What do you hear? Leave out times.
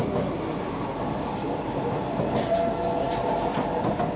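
Inside a Kawasaki C151B metro train car running along the line: a steady rumble of wheels on rail, with a mid-pitched whine that keeps coming and going and an occasional sharp click.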